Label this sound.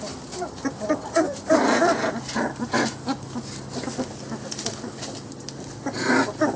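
puppy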